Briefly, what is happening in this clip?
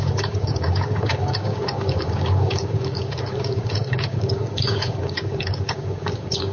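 Close-miked chewing of spicy mala tteokbokki, rice cakes and noodles, with small scattered clicks of a spoon and chopsticks in the bowl over a steady low hum.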